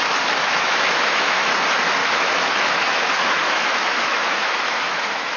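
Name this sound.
applause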